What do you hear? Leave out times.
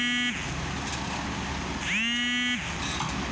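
Mercedes-Benz OH 1626 bus's diesel engine running at low speed as the bus creeps up the ferry's loading ramp.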